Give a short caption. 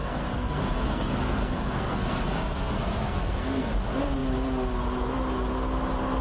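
Honda S2000 prototype's engine running hard at speed, heard from inside the open cockpit with heavy wind and road noise.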